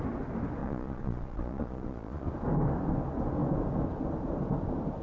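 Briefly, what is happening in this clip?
Thunder rumbling continuously.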